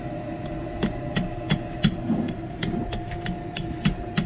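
Hammer tapping out a pivot pin of a saildrive's folding propeller: a quick run of about a dozen light strikes, roughly three a second, starting about a second in. A steady hum runs underneath.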